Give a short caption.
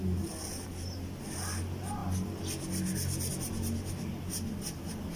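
Pencil lead scratching on paper in runs of short, quick shading strokes, faint, over a low steady hum.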